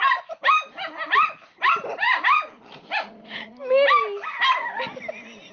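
Dog barking rapidly and repeatedly, about two barks a second, at a person teasing it: protective barking.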